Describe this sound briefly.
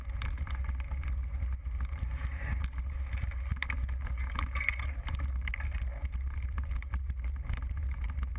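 Wind buffeting a GoPro HD camera's microphone while a mountain bike rides a rough dirt trail, a steady deep rumble with frequent small rattles and knocks from the bike over the bumps.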